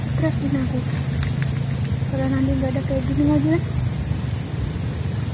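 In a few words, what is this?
voice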